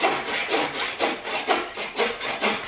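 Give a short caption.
A hand wood saw cutting through a beef marrow bone in quick repeated strokes.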